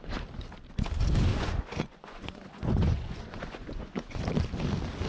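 Footsteps of hikers walking a woodland trail: irregular steps with low thuds and rustling.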